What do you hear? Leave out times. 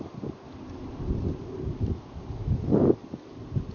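Wind buffeting the camera microphone in irregular gusts, heard as uneven low rumbling bursts.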